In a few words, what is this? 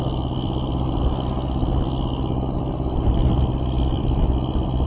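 vehicle engine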